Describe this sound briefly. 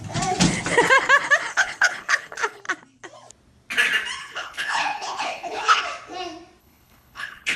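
A baby laughing in several bouts, with short pauses between them.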